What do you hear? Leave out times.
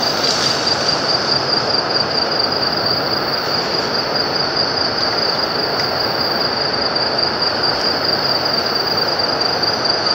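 Steady, high-pitched chorus of rainforest insects, a fast pulsing buzz that runs without a break.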